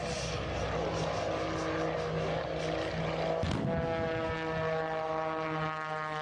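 A biplane's propeller engine running during a low aerobatic pass. A rapid string of pops comes at the very start, and a single heavy blast from an air-show pyrotechnic explosion comes about three and a half seconds in. After the blast the engine drone holds steady, its pitch rising slowly.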